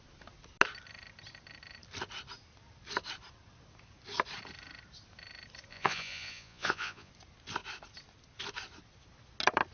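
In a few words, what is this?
scrape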